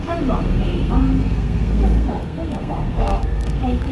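People talking inside a moving bus over the low rumble of the bus in motion; the rumble eases about two and a half seconds in.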